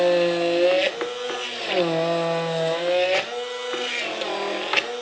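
Vitamix immersion blender motor running with its blade in a mason jar of frozen strawberries and banana, making nice cream. The whine dips and recovers in pitch as the blade works through the frozen fruit, and is strongest in the first second and again from about two to three seconds in.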